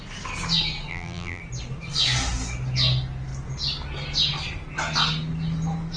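Small birds chirping, short high falling chirps repeating irregularly a few times a second, over close-up chewing and mouth sounds of rice eaten by hand, with a steady low hum underneath.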